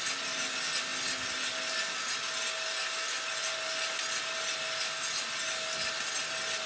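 Cormorant CR600 gas coffee roaster running, its drum, fan and burner giving a steady noise with a steady whine. The beans are in first crack, with a sharp crack standing out about three and a half seconds in.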